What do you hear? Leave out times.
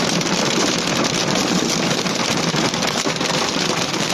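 Heavy rain drumming steadily on a car's roof and windows, a dense patter of many small impacts, heard from inside the car.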